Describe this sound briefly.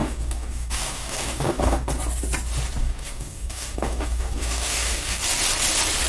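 Cardboard box flaps being opened and handled, with a few short knocks and scrapes.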